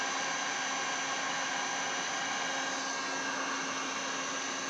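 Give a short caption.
Electric heat gun running steadily, its fan blowing hot air with a constant hum over wet resin to push and spread it across the surface.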